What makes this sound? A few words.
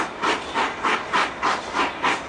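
steam locomotive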